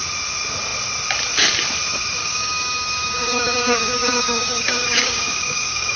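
Insects chirring steadily in the forest: a faint, even drone of several high tones. A few soft clicks and a faint drawn-out pitched sound midway.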